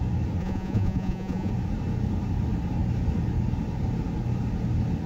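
Steady low hum with a faint hiss: background noise of the room or the recording, unchanging throughout.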